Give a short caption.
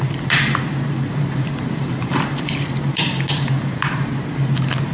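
Razor blade cutting into a block of soap: irregular crisp clicks and short scraping strokes as the blade slices and pieces break off. A steady low hum runs underneath.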